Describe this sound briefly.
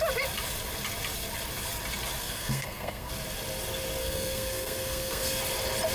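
Chicken curry simmering and sizzling in a kadai on a gas burner, a steady low hiss, with a few faint knocks from the wooden spatula and pan.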